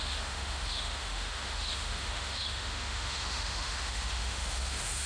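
TFC DH2 diesel railcar approaching with a steady low rumble, while a small bird gives short falling chirps about every 0.7 s in the first three seconds. A hiss rises near the end.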